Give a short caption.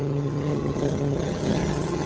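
Motorcycle engine running while riding.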